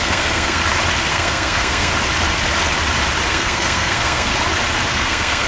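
Small rock waterfall splashing steadily into a garden pond.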